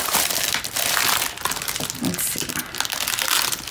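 Crinkly packaging being handled and rustled, with irregular sharp crackles throughout.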